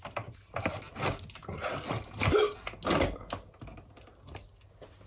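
A bedroom window being opened: a run of clicks and knocks from its handle and latch, the loudest a sharp knock nearly two and a half seconds in, followed by another about half a second later.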